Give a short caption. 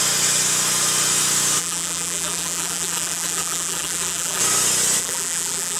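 Pascal Métal portable bandsaw sawmill running steadily.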